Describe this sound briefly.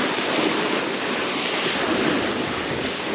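Surf washing onto the beach, with wind buffeting the microphone.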